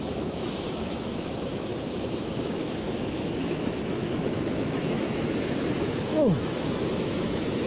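Fast-flowing creek rushing over rocks at a waterfall, swollen by heavy rain: a steady rush of water that grows slowly louder. About six seconds in, one brief sound slides sharply down in pitch over it.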